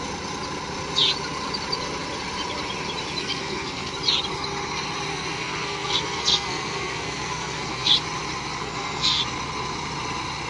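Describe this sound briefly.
John Deere 5050 tractor's three-cylinder diesel engine running steadily under load, driving a rotavator through a flooded paddy field.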